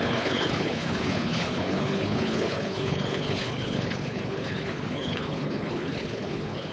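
Street traffic with motorbike engines running close by, a steady engine hum. A few light clicks and taps sound over it.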